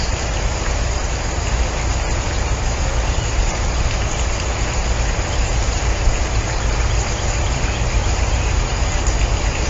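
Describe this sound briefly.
Steady low hum and hiss of background room noise.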